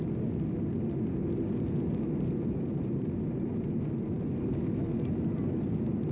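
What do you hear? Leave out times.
Jet airliner's engines at takeoff thrust, heard from inside the passenger cabin as a loud, steady, deep noise during the takeoff roll and liftoff.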